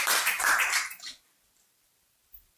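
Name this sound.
applause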